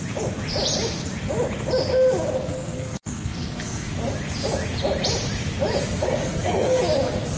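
Barred owl hooting in a rapid run of calls. The sound cuts out for an instant about three seconds in, then the hooting resumes.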